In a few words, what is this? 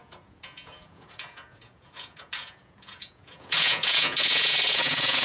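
cordless drill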